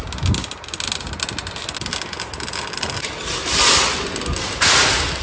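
A plastic shopping cart rattling as it rolls over concrete pavement, with low wind rumble on the microphone and two louder rushes of hiss in the second half.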